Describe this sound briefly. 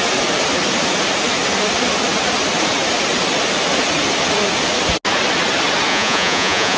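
A small waterfall cascade rushing steadily into a creek pool.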